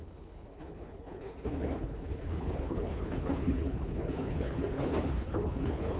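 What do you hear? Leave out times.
Running noise inside an Iga Railway 200 series electric train car: a steady rumble with occasional louder knocks.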